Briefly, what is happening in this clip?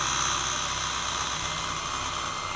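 Electric hand mixer running steadily, its beaters whisking a runny cake batter of eggs, sugar and oil in a glass bowl.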